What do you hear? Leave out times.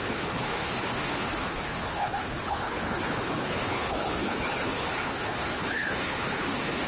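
Ocean surf breaking and washing up a sandy beach: a steady, even rush of waves.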